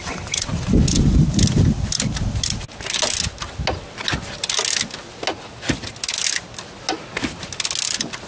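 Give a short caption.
Hand ratchet with a 12 mm low-profile hex socket turning a dummy plug in a 6.0 Power Stroke diesel's oil rail.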